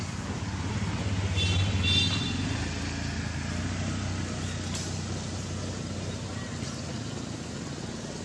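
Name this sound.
engine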